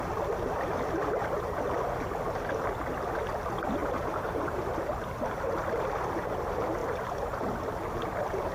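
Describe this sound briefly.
Steady rushing and gurgling of river water flowing through a small sluice gate.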